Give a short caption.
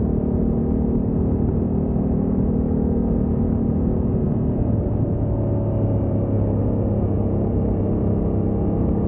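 2020 Yamaha Ténéré 700's parallel-twin engine through a Scorpion exhaust with the baffle removed, heard from the rider's seat while cruising.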